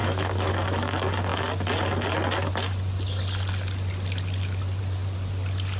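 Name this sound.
pouring water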